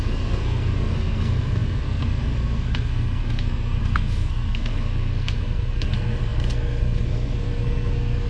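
Steady low rumble and hum of a tanker ship's engine-room machinery, with a few faint clicks scattered through it.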